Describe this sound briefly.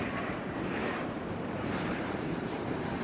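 Airbus A380's four turbofan engines at takeoff power as the airliner lifts off and climbs away: a steady jet roar with a faint high whine over it.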